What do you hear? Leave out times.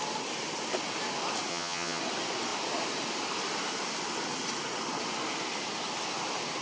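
Steady, even outdoor background hiss with no distinct events.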